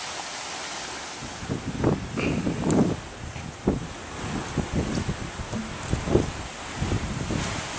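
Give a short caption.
Sea surf washing against rocks.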